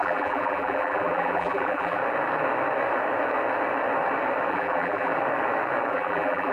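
Shortwave receiver on CB channel 38, lower sideband, putting out a steady band of static hiss with no voice coming through: band noise while the skip has faded out.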